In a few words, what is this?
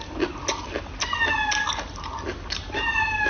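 cat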